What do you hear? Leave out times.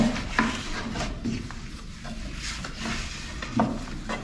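Long thin wooden rolling pins rolling dough out paper-thin on round wooden boards: irregular wooden clacks and knocks with soft rolling scrapes, a few knocks louder than the rest, over a steady low rumble.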